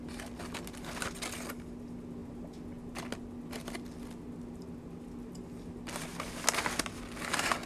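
Paper crinkling and rustling as it is handled, in a few short, quiet bursts, the loudest near the end.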